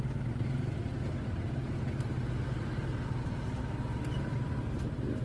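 Street traffic, with a vehicle engine idling steadily as cars drive past.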